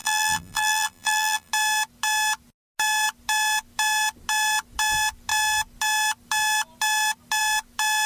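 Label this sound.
alarm clock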